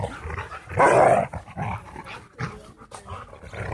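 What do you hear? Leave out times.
Huskies growling as they wrestle open-mouthed, in irregular bursts.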